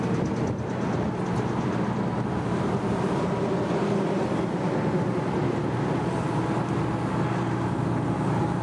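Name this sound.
fire engine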